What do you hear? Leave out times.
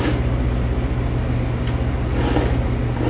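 Person slurping cold milmyeon wheat noodles out of a bowl of broth.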